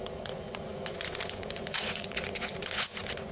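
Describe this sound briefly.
Foil hop packets crinkling and crackling as they are handled and slit open with a knife.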